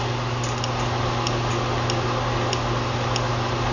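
Homemade rotary-displacer Stirling-type heat engine running slowly, its linkage giving a light, regular tick a little under twice a second, over a steady low hum.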